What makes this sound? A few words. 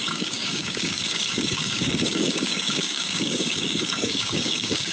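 rushing water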